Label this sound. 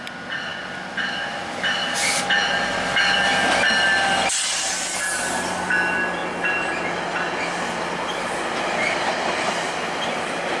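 passenger train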